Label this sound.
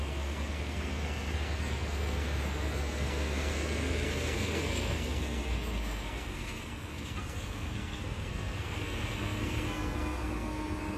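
truck engine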